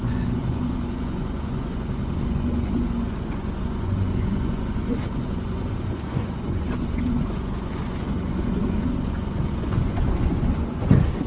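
A motor runs steadily with a low hum that shifts in pitch while a lobster pot is hauled up on its line. A sharp knock comes near the end as the pot comes up to the gunwale.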